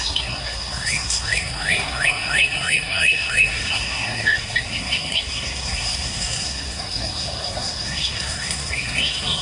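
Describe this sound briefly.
Birds chirping and calling.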